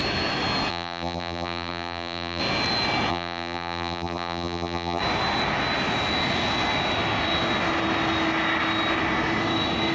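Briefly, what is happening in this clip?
Airbus A330-200's twin turbofan engines at taxi power: a steady jet whine and roar with a high whistling tone that drifts slightly lower.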